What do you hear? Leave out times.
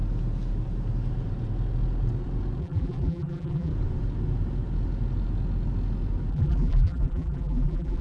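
Car driving slowly, heard from inside the cabin: a steady low rumble of engine and road noise, with a few sharp clicks.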